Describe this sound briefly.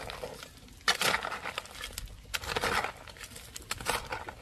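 Hard objects clinking and knocking, glass or crockery.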